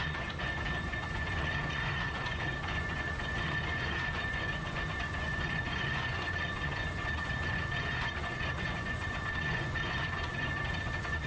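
Oliver Bale Master stationary baler running while straw is fed in: a steady mechanical clatter with a steady high whine over it.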